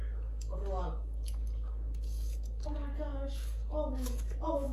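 Someone chewing a bite of chocolate-covered strawberry, with small mouth clicks, and a few quiet stretches of her voice from about halfway through.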